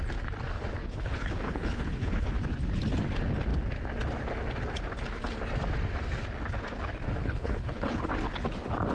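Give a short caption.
Mountain bike descending a rough enduro trail at speed: wind buffeting the microphone as a steady heavy rumble, with many sharp clicks and knocks from the tyres and bike rattling over rocks and roots.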